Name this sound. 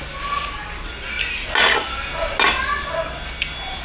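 cutlery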